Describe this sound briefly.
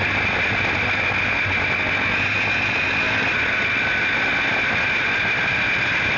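Small single-seat race car engine running hard at speed on an oval, heard on board over wind rush.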